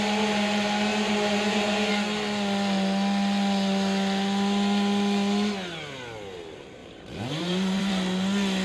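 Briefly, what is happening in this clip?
Two-stroke chainsaws running at high revs while cutting through OSB roof sheathing.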